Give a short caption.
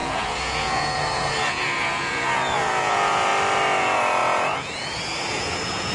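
Electric rotary polisher spinning a yellow airway buffing wheel loaded with rouge against an aluminum truck wheel. The motor whine dips in pitch as the buff is pressed into the metal and rises again as the pressure eases, several times.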